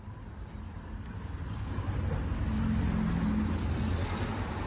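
A car driving past on the road, its tyre and engine noise growing louder to a peak about three seconds in and then easing off slightly.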